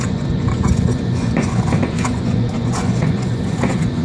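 Scattered light clicks and rubbing as hands wrap a rope around a hot tub pump impeller inside its plastic pump housing, over a steady low hum.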